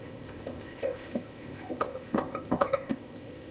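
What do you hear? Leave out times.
Diced onions tipped from a stainless steel bowl into a steel pot of frying minced meat.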